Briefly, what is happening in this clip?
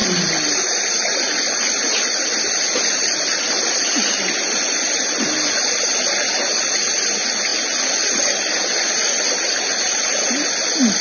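Night chorus of tropical insects.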